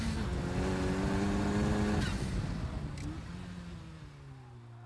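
Ariel Atom's Honda four-cylinder engine pulling hard on track, its note rising with two quick upshifts about half a second and two seconds in, then easing off and falling in pitch as it fades out.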